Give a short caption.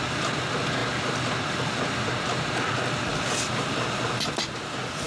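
Wind and sea rushing past a ship under way, loud and unsteady.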